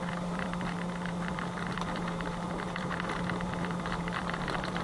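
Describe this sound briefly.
Cabin noise of a small plastic-bodied Puli electric car driving on a snowy road, a steady rumble.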